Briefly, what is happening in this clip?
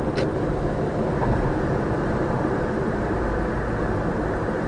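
Steady road and tyre noise of a car cruising at constant expressway speed, heard from inside the cabin.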